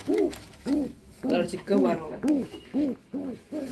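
Domestic pigeons cooing: a run of short, low coos, each rising then falling in pitch, with a pause about a second in before they come faster, about three a second.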